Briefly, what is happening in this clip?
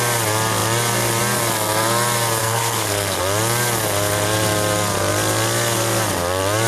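Petrol chainsaw running continuously, its engine pitch rising and falling in small waves as it works.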